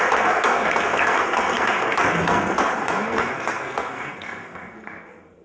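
Audience applauding, many hands clapping together; the applause dies away over the last two seconds.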